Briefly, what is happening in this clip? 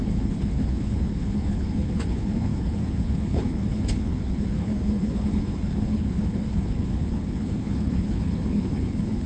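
Jet airliner cabin noise: a steady low rumble of engines and airflow heard from inside the passenger cabin.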